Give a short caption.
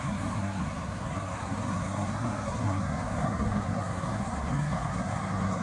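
Helicopter idling on the ground after landing, its engine running and rotors turning with a steady, even beat.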